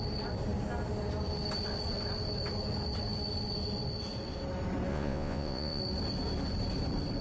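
Wheels of a Genova–Casella metre-gauge train squealing against the rails: a steady high-pitched squeal over the rumble of the running train, dropping out for a moment midway before returning.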